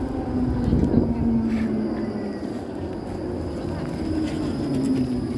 Sound effects > Vehicles
19tram tostopintown
A tram is slowing down towards stopping. Recorded in Tampere with a Samsung phone.
traffic, tram, public-transport